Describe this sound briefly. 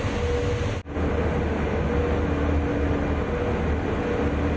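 A ship under way, heard at the stern: its engines running with a steady low rumble and a droning hum, over the rush of the propeller wash.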